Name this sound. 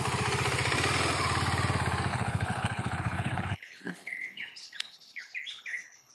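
motorcycle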